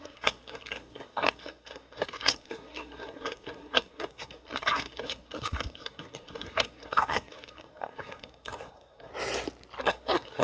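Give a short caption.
Close-miked chewing of a mouthful of gimbap: irregular wet mouth clicks, smacks and soft crunches.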